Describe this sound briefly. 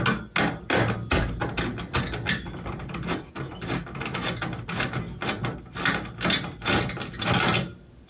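Phillips screwdriver unscrewing the CPU cooler heat-sink screws on a desktop motherboard: a run of irregular light clicks and ticks from the bit and screws, with a few louder sharp clacks.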